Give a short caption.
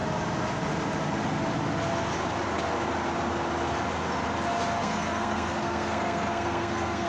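Steady running noise heard inside the cabin of a moving MAN Lion's City G articulated bus: the rumble of its CNG engine and the road, with faint whining tones that slowly rise and fall in pitch.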